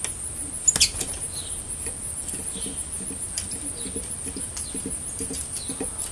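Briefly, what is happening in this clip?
Outdoor insects, likely crickets, trilling in a steady high-pitched drone, with scattered short chirps of small birds and a few sharp clicks at the feeder.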